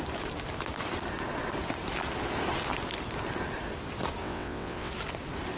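Footsteps through forest undergrowth, crunching leaf litter, with irregular snaps and crackles of dry twigs.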